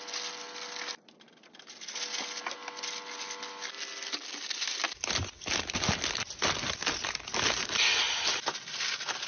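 Paper packaging rustling and crinkling as orders are handled, in several short segments, with heavier handling noise in the second half. A steady hum sounds twice in the first half.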